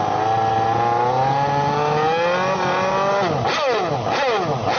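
Honda RC213V-S's V4 engine running at a steady idle whose pitch slowly creeps up, then about halfway through it is blipped sharply several times in quick succession, each rev rising and falling back.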